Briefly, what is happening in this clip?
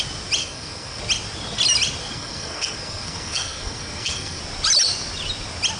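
Australian king parrots chirping while feeding: a steady scatter of short, high chirps.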